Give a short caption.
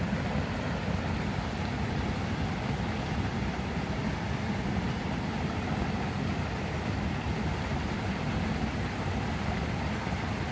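Steady rush of water pouring from pipe outlets and splashing into a fish pond, fed by a pump.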